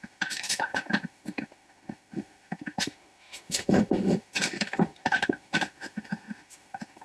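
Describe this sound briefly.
Irregular clicks, knocks and scrapes of hands reassembling a small engine: a plastic fuel tank knocking against the aluminium housing and a screwdriver working screws.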